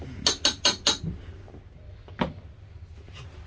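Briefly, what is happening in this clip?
A few light clicks and knocks from things being handled.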